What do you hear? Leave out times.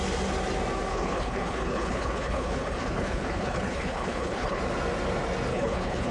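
Taiwan Railways diesel-electric locomotive R21 passing slowly at close range, hauling freight wagons, its diesel engine running steadily with the rumble of the train on the rails.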